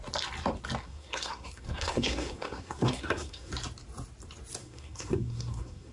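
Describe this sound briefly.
German Shepherd dogs chewing and crunching small pieces of food.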